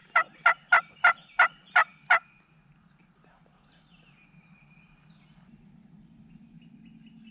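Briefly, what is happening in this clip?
Turkey yelping.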